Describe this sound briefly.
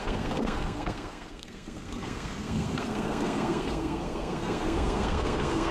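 Mountain bike rolling down a wet dirt singletrack: tyre noise and the bike rattling over the bumps, with a low rumble and a hum that swell and fade with speed.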